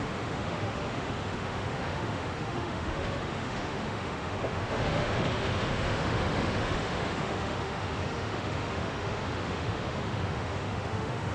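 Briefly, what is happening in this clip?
Shallow, rocky forest stream flowing: a steady, even rush of water.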